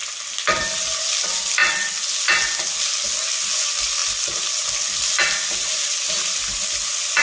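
Sliced red onions sizzling in hot oil with ginger, garlic and green chilli, stirred with a wooden spoon. The spoon knocks against the coated pot about five times over the steady sizzle.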